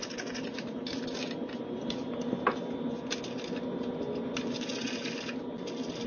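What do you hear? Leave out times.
Ratchet wrench clicking in quick runs as the bolts holding the outboard's lower unit to the midsection are run in, with scattered clinks of metal parts and tools. A steady hum sits underneath.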